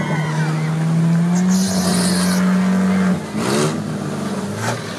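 Demolition derby car engines running at high revs: one engine is held hard and steady, creeping slightly higher, then drops off a little past halfway with a short sharp crash-like noise. After that the revs rise and fall as the cars push against each other.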